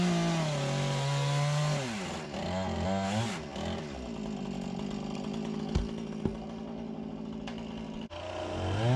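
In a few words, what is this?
chainsaw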